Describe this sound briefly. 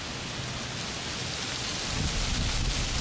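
Strong wind: a steady rushing hiss.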